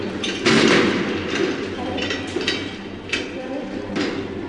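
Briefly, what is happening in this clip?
Drama soundtrack of a hospital emergency: muffled, indistinct voices of a nurse and doctor over a steady low hum.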